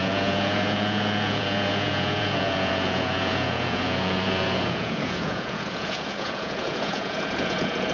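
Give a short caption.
Mercury 5 hp single-cylinder two-stroke outboard running in gear in a test barrel, its propeller churning the water.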